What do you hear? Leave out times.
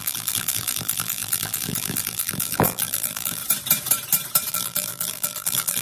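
Wire whisk beating egg whites in a glass bowl, fast, even strokes clicking and scraping against the glass as the whites turn frothy.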